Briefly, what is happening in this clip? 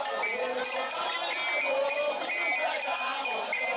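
A crowd chanting and shouting together.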